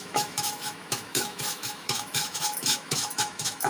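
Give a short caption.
Wooden spatula stirring and scraping spices frying in oil in a nonstick pan.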